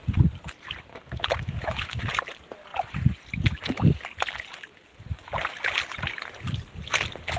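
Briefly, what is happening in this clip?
Wind buffeting a phone microphone in uneven low rumbles, with scattered small clicks and splashes from footsteps on wet reef rock and shallow water.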